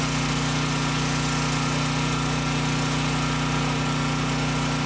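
Steady low hum of an idling engine, unchanging in pitch and level.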